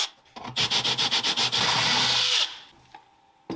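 Power drill with a step drill bit cutting a 20 mm hole in an aluminium oil pan. It cuts in quick stuttering pulses, then runs steadily for about a second and stops about two and a half seconds in. A short knock follows near the end.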